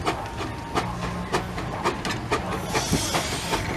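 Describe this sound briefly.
Steam traction engine working hard under a heavy pulling load, its exhaust beating in a string of sharp chuffs, with people talking nearby.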